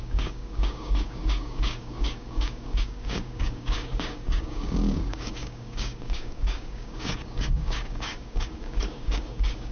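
Rag dampened with mineral spirits being rubbed over a gun's colour-filled markings in many quick wiping strokes, a few a second, to take the excess paint off, with low thumps from handling the gun.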